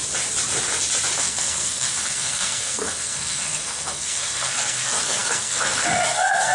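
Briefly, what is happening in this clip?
Domestic pig moving about and nosing its concrete pen, with a few short, scattered snuffles and knocks over a steady high hiss.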